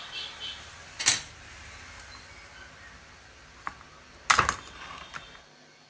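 Clicks and knocks from a circuit board and screwdriver being handled inside an induction cooktop's plastic casing: one sharp knock about a second in, and a louder double knock past the halfway point. A faint low rumble stops shortly before the end.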